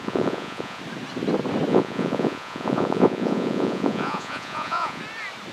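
Wind buffeting the camera microphone in gusts, with a player's voice calling out across the field near the end.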